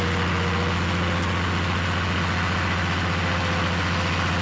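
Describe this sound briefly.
Bulldozer diesel engine running at a steady, unchanging speed, a loud deep hum with no rise or fall in pitch.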